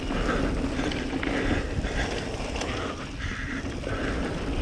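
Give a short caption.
YT Capra enduro mountain bike descending a dirt trail: steady tyre noise over the ground, with the bike rattling and knocking over bumps and wind buffeting the helmet camera's microphone.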